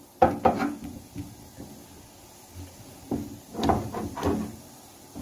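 Silicone spatula stirring a flour-and-ghee roux in a pan, knocking and scraping against the pan several times: the loudest knock about half a second in, then a cluster of knocks near the two-thirds mark.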